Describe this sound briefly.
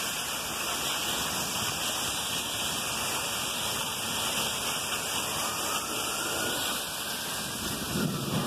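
Heavy Florida downpour pouring steadily in a thunderstorm.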